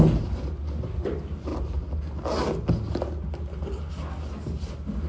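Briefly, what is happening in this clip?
Rustling, scuffing and knocking as a sneaker is handled and put on.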